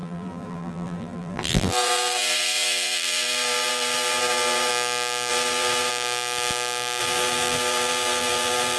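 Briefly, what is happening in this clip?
AC TIG welding arc on aluminum from an HTP InverTIG 221 set to 125 Hz AC frequency.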